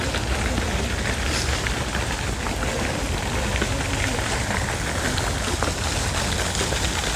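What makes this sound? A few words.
wind and fountain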